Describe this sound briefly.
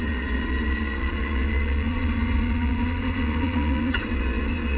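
Race car engine heard from inside the cabin, pulling hard at full throttle with the revs climbing steadily.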